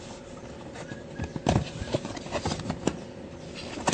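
A perfume box being opened by hand: a scattering of light taps, clicks and rustles of the packaging, over a faint steady hum.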